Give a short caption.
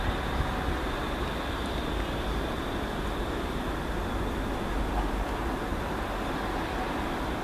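Manchester Metrolink M5000 tram approaching slowly on its track, heard as a low, steady running noise against outdoor background, with a couple of faint clicks.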